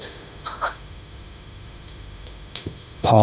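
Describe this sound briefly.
Snap-fit plastic leg parts of a Zoids Wild Gusock kit being handled and pressed onto rods.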